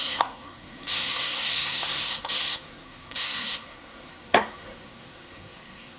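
A mist spray bottle (360 Mist Sprayer) hissing out water onto a section of hair to wet it for detangling: a burst ending about half a second in, a long burst of over a second, a short one, and another short one near the four-second mark. A single sharp click follows about four and a half seconds in.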